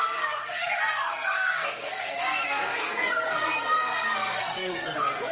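Many children talking and exclaiming over each other at once, a continuous high-pitched babble of young voices.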